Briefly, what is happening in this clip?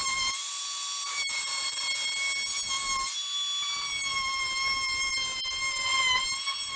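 Dremel Multi-Max oscillating multi-tool running with its blade cutting into fiberglass drywall.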